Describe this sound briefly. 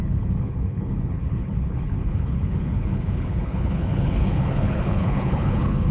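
Steady low rumble of road and engine noise inside the cabin of a moving Peugeot car.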